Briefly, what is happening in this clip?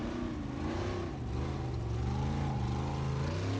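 Formula Offroad buggy's engine revving hard under load on a steep dirt climb, its pitch rising and falling with the throttle.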